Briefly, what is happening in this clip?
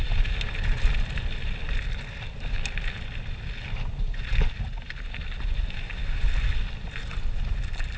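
Mountain bike descending a gravel trail at speed: wind buffeting the microphone over tyre noise on the gravel, with occasional sharp clicks and knocks from bumps.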